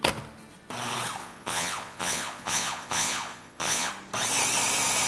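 Electric food chopper's motor whirring in short pulses, about six bursts, then running without a break from about four and a half seconds in, as it blends flour, cornflour and water into a smooth, lump-free batter. A couple of clicks at the start.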